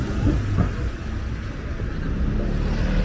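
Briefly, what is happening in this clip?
Street traffic.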